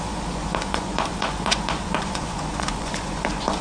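Two macarons tapped against each other, giving a series of light, sharp clicks: about eight in quick irregular succession in the first two seconds, then three more near the end.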